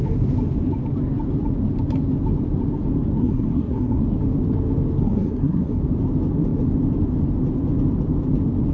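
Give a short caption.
Steady road noise of a car driving along a paved highway, heard from inside the cabin: an even rumble of tyres and engine.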